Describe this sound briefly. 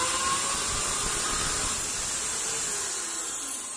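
Corded electric drill boring into a ceramic wall tile.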